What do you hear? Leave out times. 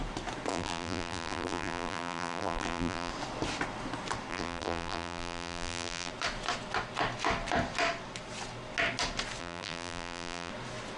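A spatula stirring thick cake batter in a large stainless steel pot, scraping and clicking against the metal sides.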